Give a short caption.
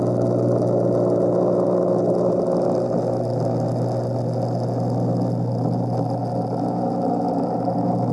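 Reef aquarium sump equipment running.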